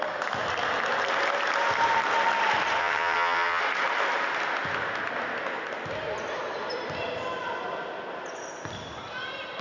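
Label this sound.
sports hall crowd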